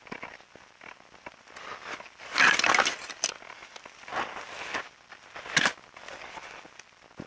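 Dry rustling and crunching of dry plant material and sticks handled and rubbed by hand, in short irregular bursts, loudest a little under three seconds in, with another sharp crunch near the end.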